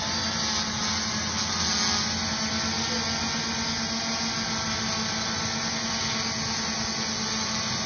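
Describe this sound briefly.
Multirotor drone's propellers and motors buzzing steadily in flight, the pitch drifting up and down as the motors adjust speed to hold position.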